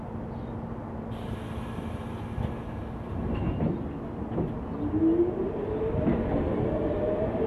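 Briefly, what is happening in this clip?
R46 subway train pulling out of the station: a steady hum.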